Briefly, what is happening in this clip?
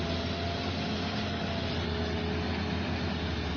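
Diesel engine of a heavily loaded log truck running hard under load, its pitch wavering.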